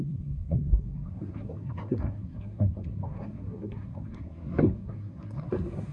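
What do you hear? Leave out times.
Small aluminium fishing boat on the water: water slapping against the hull and scattered knocks and taps of gear in the boat.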